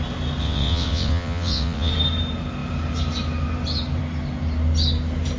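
Puri deep-frying in hot oil in a karahi: a steady sizzle with scattered sharp crackles and pops, over a constant low hum.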